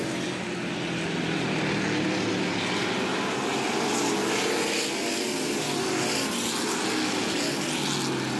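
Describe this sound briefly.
A pack of short-track stock cars racing around an oval, several engines running at once at full throttle, their pitches rising and falling as the cars pass and go into and out of the turns.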